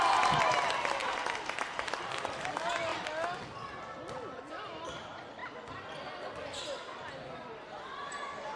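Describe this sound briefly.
Basketball game in a gym: a ball bouncing on the hardwood court among shouting voices, echoing in the hall.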